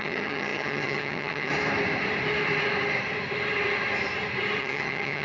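Sydney Trains double-deck electric train passing close along the platform: a loud, steady rumble of wheels and cars with a constant high-pitched whine above it.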